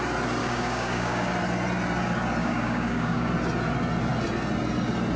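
Train engine running steadily, cutting in suddenly just after the start, with a steady low hum under a broad rumble.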